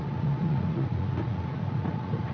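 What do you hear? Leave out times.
Passenger train running at speed, heard from inside the driver's cab: a steady low rumble from the wheels and running gear, with a constant high-pitched hum over it.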